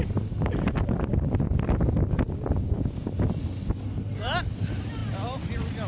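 Wind buffeting the microphone over the steady low hum of a truck engine as the truck tows sleds through snow. About four seconds in comes a high, rising shriek, followed by a wavering yell.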